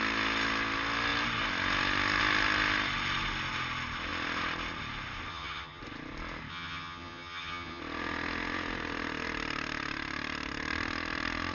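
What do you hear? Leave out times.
Dirt bike engine running hard on a gravel track, its pitch rising and falling again and again as the rider revs it and shifts. A steady rush of wind and tyre noise sits under it.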